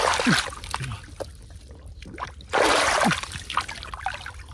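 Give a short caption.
Shallow field water splashing and sloshing in four bursts.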